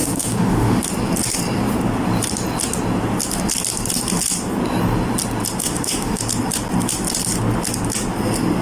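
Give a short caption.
MoYu RS3M 2020 3x3 speedcube turned rapidly by hand: quick runs of faint plastic clicks and clacks as the layers turn, broken by short pauses between move sequences.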